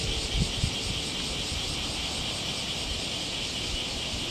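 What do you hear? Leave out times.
Steady high chorus of insects chirring.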